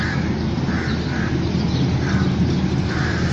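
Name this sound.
crow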